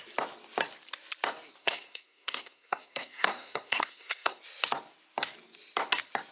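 Meat cleavers chopping mutton on wooden log chopping blocks: a steady run of sharp chops, about three to four a second.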